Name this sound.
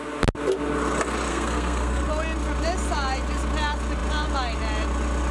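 tractor engine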